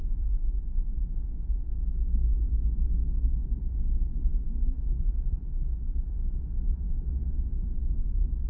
Middelkerke, Belgique - I can hear it monument
Every year on the coast, there's an artistic festival called Beaufort. During this time in Westende, an artist made two gigantic metallic megaphones. Anyway you can see it on google aerial view. This work of art is called "I can hear it". I recorded the sea inside. The low-pitched sounds are extraordinarily amplified.
16 November 2018, ~15:00